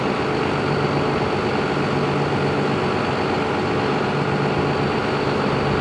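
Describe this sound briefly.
John Deere 6630 tractor engine running at a steady, even note while it pulls a slurry dribble-bar applicator across the field.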